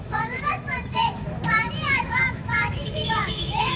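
A child's voice speaking into a handheld microphone in short, quick phrases.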